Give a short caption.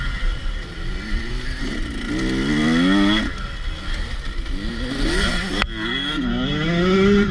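Dirt bike engine heard from on board, revving up through the gears in repeated rising climbs.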